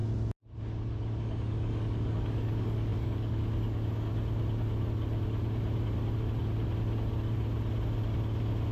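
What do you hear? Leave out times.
Combine harvester running steadily with a deep, even hum while its unloading auger empties soybeans into a semi's hopper trailer.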